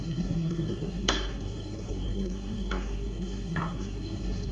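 A spoon lightly tapping a non-stick baking tray as chopped chicken-and-zucchini mince is spooned out and shaped into cutlets: three faint clicks over a steady low hum.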